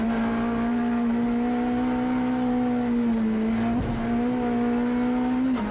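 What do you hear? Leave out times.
Citroën C2 R2 rally car's four-cylinder engine heard from inside the cabin under hard acceleration. Its pitch climbs through each gear and drops at every upshift.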